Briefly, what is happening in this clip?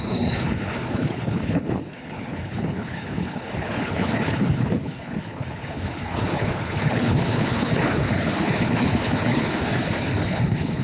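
Helicopter flying overhead: steady rotor and engine noise, with wind on the microphone.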